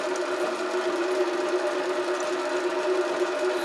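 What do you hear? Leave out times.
SC2 mini lathe running with a steady whine while its cutting tool turns a Delrin bar down to diameter.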